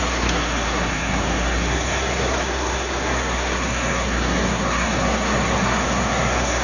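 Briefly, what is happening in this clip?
Vermeer SC252 stump grinder's 35 hp Kohler engine running steadily, its level swelling and easing a little.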